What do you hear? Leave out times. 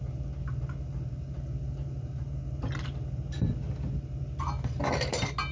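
Eggs and milk being beaten with a utensil in a stainless steel bowl.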